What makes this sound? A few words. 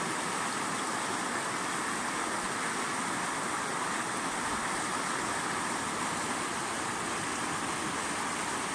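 river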